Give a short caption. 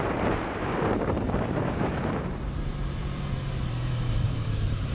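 Wind rushing over a rider's helmet camera while a motorcycle runs at road speed, its engine holding a steady low note.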